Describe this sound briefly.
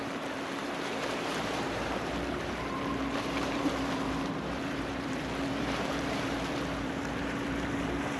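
Car ferry Ise-maru's engines running steadily alongside the pier: a constant low hum under a wash of noise.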